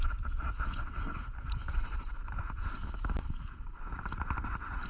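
Spinning reel being cranked on a retrieve: a steady whir with a run of quick ticks from the gears, over a low wind rumble on the microphone.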